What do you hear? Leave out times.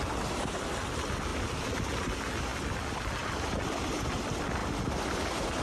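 Wind buffeting the microphone over choppy lagoon water, with small waves slapping and splashing against rocks and a stone seawall.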